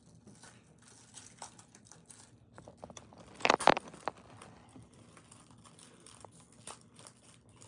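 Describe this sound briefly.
Foil Disney trading-card pack being crinkled and torn open by hand.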